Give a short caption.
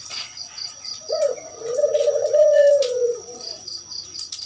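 Caged Barbary doves (puter) cooing.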